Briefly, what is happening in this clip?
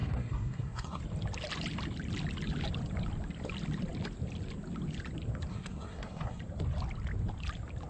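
Water splashing and lapping at the side of a kayak, stirred by a redfish held in the water alongside. Under it, wind rumbles on the microphone.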